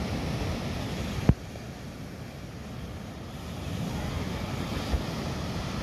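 Wind buffeting the microphone over the steady wash of surf breaking on the beach, with a single sharp knock about a second in.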